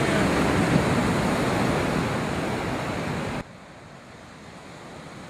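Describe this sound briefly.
Ocean surf: waves breaking and the whitewater rushing and washing in a steady roar.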